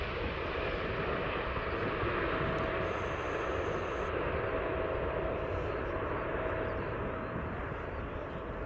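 Boeing 777-200ER's GE90 turbofan engines at takeoff thrust as the airliner climbs away: a steady jet rumble and roar whose higher hiss gradually fades, growing slightly quieter near the end.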